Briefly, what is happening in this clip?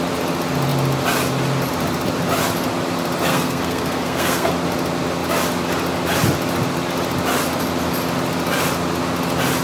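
Workshop machinery hum, steady throughout.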